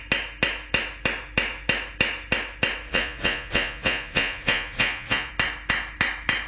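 Light, steady metal-on-metal tapping, about three taps a second, each with a brief ring: a thin rod being tapped against an old exhaust donut seal in a Corvair flat-six's exhaust port to make the stuck seal spin loose for removal.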